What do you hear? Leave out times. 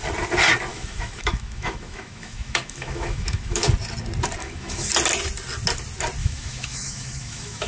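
Metal kebab skewers clinking and clattering as loaded skewers are laid across a charcoal grill, with irregular sharp clicks all through.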